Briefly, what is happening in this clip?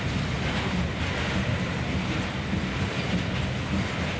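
Loaded coal cars of a freight train rolling past: a steady rumble of steel wheels on the rails.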